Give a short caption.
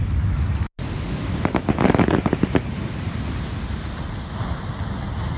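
Aerial fireworks shells going off.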